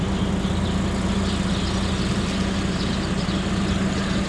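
A steady low machine hum, like an engine or motor running without change, under a constant outdoor wash of noise with faint high chirps.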